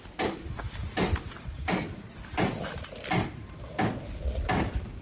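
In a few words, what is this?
clicks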